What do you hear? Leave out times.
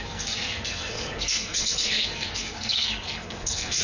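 A flock of budgerigars chattering, a constant stream of short, high chirps overlapping from many birds.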